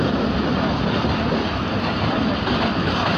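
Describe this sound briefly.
Passenger train coaches running at speed, heard from an open door of the moving train: a loud, steady rumble of wheels on rails, with scattered clicks as the wheels cross rail joints.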